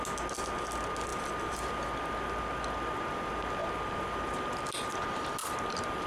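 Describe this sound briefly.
Steady hiss with a thin constant whine, broken by scattered small clicks and mouth noises from a cough drop being sucked and chewed.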